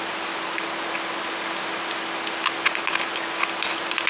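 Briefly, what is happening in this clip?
Scattered clicks and knocks of tools and a metal amplifier chassis being handled on a workbench.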